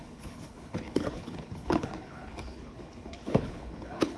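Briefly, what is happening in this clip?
A cardboard game box being handled and worked open: scattered light knocks and cardboard rubbing as the lid is shifted.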